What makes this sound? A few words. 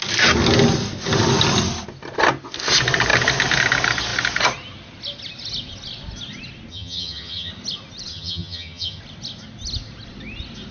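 handling noise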